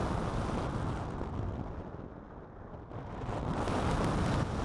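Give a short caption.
Air rushing over the microphone of a small camera riding on an unpowered flying-wing glider in flight.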